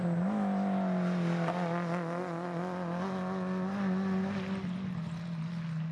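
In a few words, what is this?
siren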